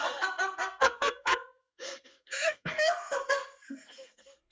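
Two women laughing heartily together over a video call, in a run of quick bursts of laughter.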